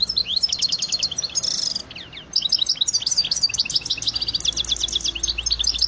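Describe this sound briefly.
A small songbird singing continuously in fast, high, trilled phrases, broken by a few brief pauses.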